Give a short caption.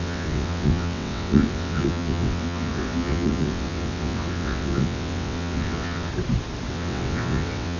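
Water lapping and dripping against a kayak hull: soft, irregular small splashes and knocks.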